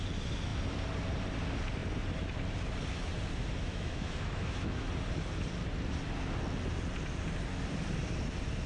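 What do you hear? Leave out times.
Small outboard-powered boat under way: a loud steady rush of wind, wake water and outboard motor.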